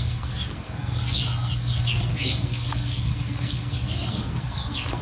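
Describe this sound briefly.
Small birds chirping over and over, over a steady low hum, with a few sharp clicks.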